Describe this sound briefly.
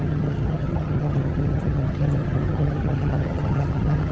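Steady low rumble of city street ambience.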